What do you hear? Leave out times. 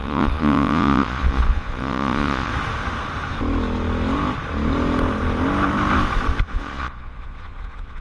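Dirt bike engine at race pace, heard from the rider's helmet, revving up and dropping back again and again as the rider rides and shifts.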